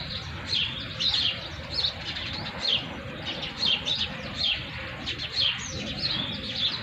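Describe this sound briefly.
Small birds chirping over and over in short, falling chirps.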